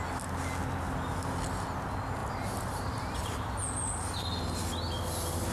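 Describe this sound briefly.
Steady low background rumble.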